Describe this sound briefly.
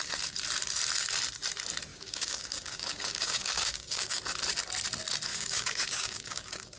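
Plastic piping bag crinkling as it is squeezed, with small white beads spilling out and clicking onto a glass dish, a dense crackle of many small clicks.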